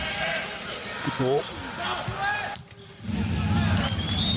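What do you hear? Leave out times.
Indoor volleyball arena: steady crowd noise with the ball's impacts, the ball bouncing on the court and being struck in a rally.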